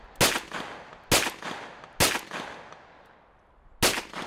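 Luger carbine firing four semi-automatic shots, the first three about one a second, then a pause of nearly two seconds before the fourth; each crack rings off with a short echo.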